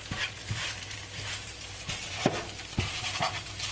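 Kaiserschmarrn pieces sizzling in a nonstick frying pan as two spatulas cut and scrape through them, with irregular sharp taps of the spatulas against the pan.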